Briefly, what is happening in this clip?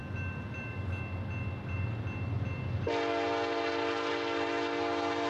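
BNSF SD70ACe diesel locomotive blowing its horn in the grade-crossing pattern as it approaches: two long blasts, a short one.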